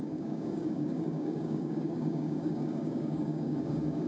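Forge running with a steady, low, loud noise while a knife blade heats in it for normalising.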